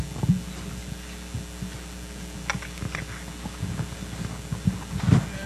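Steady electrical mains hum from the sound system, with scattered soft low thuds throughout and a few faint clicks, loudest about five seconds in.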